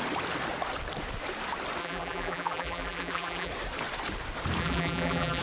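Fast river current rushing over shallow rapids, heard close to the water surface, with wind on the microphone. About four and a half seconds in, the sound jumps to a louder, deeper rumble.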